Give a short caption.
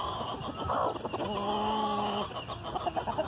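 A broody hen clucking to her newly hatched chicks while the chicks peep continually in high, thin calls.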